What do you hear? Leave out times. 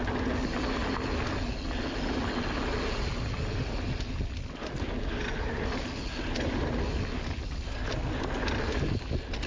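Mountain bike ridden fast downhill on a dirt trail: wind rushing over the camera microphone and the tyres running over packed dirt, with frequent small knocks and rattles from bumps.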